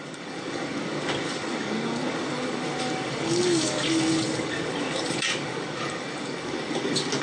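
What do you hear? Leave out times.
An air fryer running while it cooks, its fan giving a steady whir. Over it come scattered clinks.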